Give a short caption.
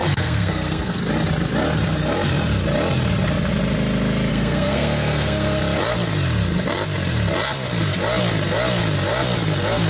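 Ducati Multistrada V4's 1158 cc V4 engine revved while standing, through a QD slip-on exhaust with the catalytic converter removed and the dB killer fitted.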